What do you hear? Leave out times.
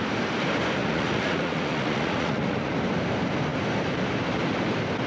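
Steady rushing roar of breaking surf mixed with wind on the microphone.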